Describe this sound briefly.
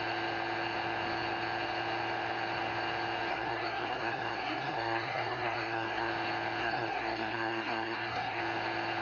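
X-UAV Talon's 3648 brushless motor spinning a 9x6 pusher propeller at steady throttle in flight: a constant whine made of several steady tones that do not change in pitch or loudness, heard through the plane's onboard camera.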